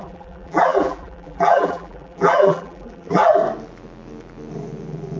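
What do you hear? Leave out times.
Dachshund barking at its own reflection in a mirror.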